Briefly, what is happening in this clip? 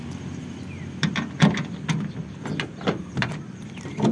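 Sharp clicks and knocks of the lock, latch and handle of a 1994 Toyota Kijang's rear door as the locked door is worked open.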